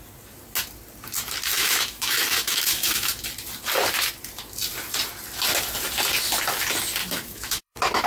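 Plastic candy packaging crinkling and rustling as it is handled and set aside: a run of short, irregular crackles starting about half a second in, one louder one near the middle.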